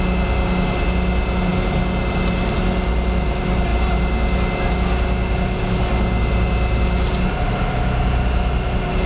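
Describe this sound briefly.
Tow truck's engine running steadily under load.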